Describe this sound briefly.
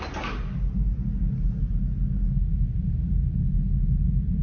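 Ropeway gondola cabin leaving its station.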